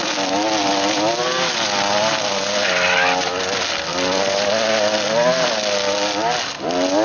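String trimmer running at speed while cutting tall grass, its motor pitch rising and falling under load over a hiss from the line. Near the end it drops briefly as the throttle is eased, then climbs back up.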